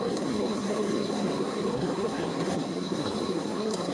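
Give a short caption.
Steady noise of a fishing boat's engine running at idle, mixed with wind and water on deck, with a faint high steady whine over it.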